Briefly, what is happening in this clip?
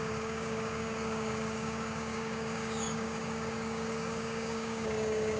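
CH250S rice combine harvester running steadily while cutting and threshing rice, a constant-pitch machine hum.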